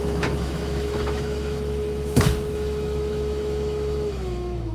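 Water oak trunk falling and hitting the ground with one heavy thud about two seconds in, over an engine running steadily whose pitch drops near the end.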